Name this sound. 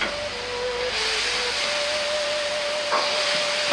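wok frying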